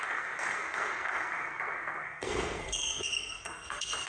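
A steady rushing noise for the first half, then a table tennis rally: the plastic ball clicks sharply off the bats and the table about six times, several of the hits with a short high ping.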